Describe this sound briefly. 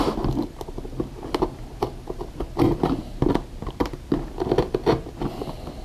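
Utility knife blade poking and cutting through gritty skateboard grip tape laid on cardboard: irregular scratchy scrapes, crunches and clicks, with the stiff sheet rustling as it is handled.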